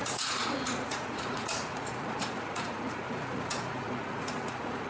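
Irregular light clicks and taps of small plastic toy pieces being handled and set down, the loudest about half a second in, over a steady low hum.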